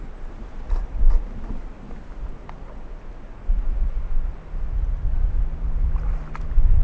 Soundscapes > Nature
Bear slurping from mud puddle
Yup, a Coastal Brown Bear slurping up a drink from a mud puddle at Silver Salmon Creek, Alaska
Bear, Animal, Eating